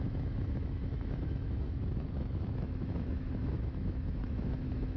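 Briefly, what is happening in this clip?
Yamaha MT-03's parallel-twin engine running at highway speed under heavy wind rush on the microphone.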